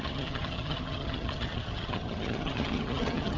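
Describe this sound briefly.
Electric mountain bike riding over a dirt trail: a steady rush of tyre and trail noise with scattered rattles and clicks.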